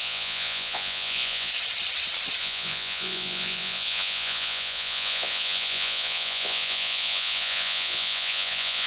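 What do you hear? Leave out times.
Marinated fish steaks shallow-frying in hot oil in a nonstick frying pan: a steady sizzle with a few faint clicks.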